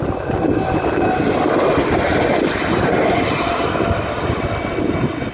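Koleje Śląskie electric multiple unit passing by. The rumble of its wheels on the rails, with a faint electric whine, swells to a peak one and a half to two and a half seconds in, then fades as it moves away.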